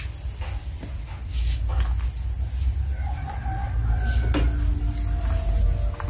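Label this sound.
rooster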